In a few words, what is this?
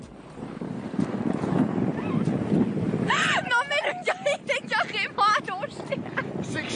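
sled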